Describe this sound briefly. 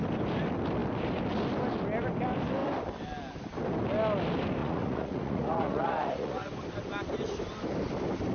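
Strong wind buffeting the microphone over the steady wash of sea surf, with a few brief snatches of voices.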